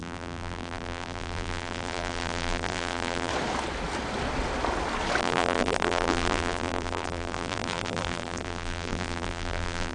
tuman, Keelung - Waves
waves, Sony PCM D50